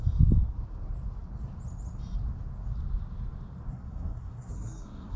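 Small woodland songbirds calling three times, each a short run of high, quickly falling notes. Under them is a steady low rumble, with a brief louder rumble about half a second in.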